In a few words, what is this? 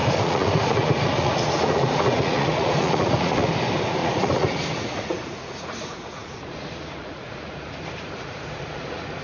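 train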